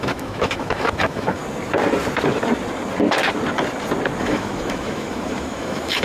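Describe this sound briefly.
Irregular sharp clicks and light knocks from hand work on a thin wooden boat frame, with a few louder snaps among them.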